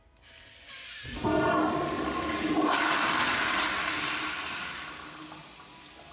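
Flushometer flush of a Toto CT708 commercial toilet: a loud rush of water that surges in about a second in, is loudest about two and a half seconds in, then slowly tapers off.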